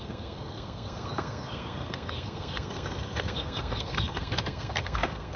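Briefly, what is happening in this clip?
Outdoor ambience: birds chirping over a steady background hiss.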